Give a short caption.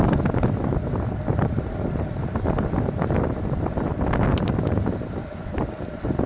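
Wind noise on a bike-mounted camera's microphone, with tyre noise from a road bike riding in a bunch.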